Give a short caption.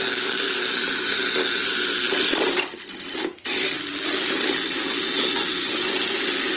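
Small electric motors of toy remote-control battle robots (Hexbug BattleBots) whirring steadily as they drive and push each other, with several sharp plastic knocks as they collide.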